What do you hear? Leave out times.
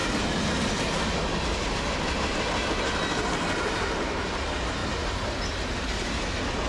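Mixed freight cars of a manifest train (hoppers, tank cars, boxcar and flatcars) rolling past: a steady, loud rumble and clatter of steel wheels on the rail.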